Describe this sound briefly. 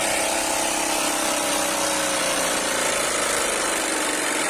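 A plastic strip cut from a bottle, set inside a capped plastic-bottle 'silencer' on a bicycle, clattering against the spokes of the spinning rear wheel as the pedals are turned. It makes a loud, continuous motorbike-like buzz that rises in pitch as the wheel speeds up, eases off.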